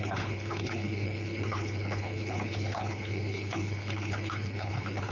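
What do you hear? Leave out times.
Wooden spoon stirring a thick roux with milk in a saucepan, the wet stirring broken by irregular sharp knocks of the spoon against the pan, over a steady low hum. This is the stage where milk is worked in bit by bit to turn the roux into a white sauce.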